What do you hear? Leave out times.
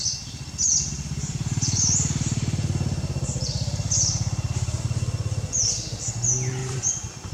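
Birds chirping throughout in short, quick falling notes.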